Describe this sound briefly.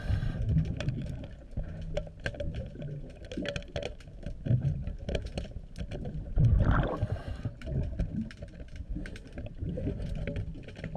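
Underwater breathing through a diver's regulator.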